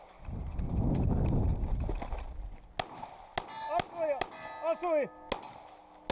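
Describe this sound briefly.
Handgun shots fired in quick strings of two or more, about two dozen in all, with ringing metallic tones after some of them.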